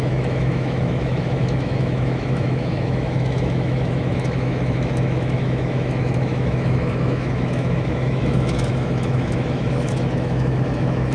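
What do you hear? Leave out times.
Steady engine hum and tyre noise heard from inside a moving vehicle.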